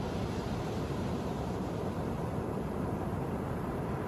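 Ocean surf breaking on a sandy beach: a steady, unbroken rush of waves, heaviest in the low range.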